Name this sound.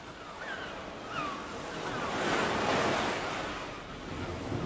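wind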